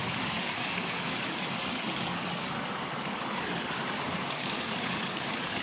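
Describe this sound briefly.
Water pouring over a low concrete spillway weir into a churning pool, a steady rushing sound.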